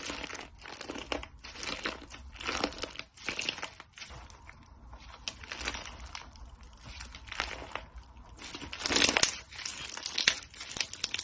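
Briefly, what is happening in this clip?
Slime being squeezed and stretched by hand, here clear slime packed with colourful jelly pieces, giving irregular crunching and crackling that comes in uneven bursts.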